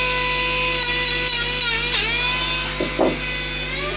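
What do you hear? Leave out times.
Small handheld rotary carving tool with a burr grinding into wood, its whine dipping and wavering in pitch as the burr bites and eases off.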